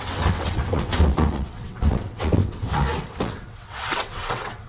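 Irregular knocks, bumps and rustling of handling and moving about, as a metal electrical back box is fetched and brought up to the wall.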